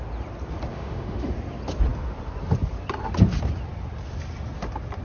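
A few dull knocks, the loudest about three seconds in, over a low steady rumble.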